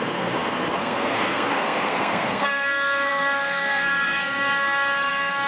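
Diesel locomotive's air horn sounding one long, steady blast starting about two seconds in, over the rushing running noise of the train.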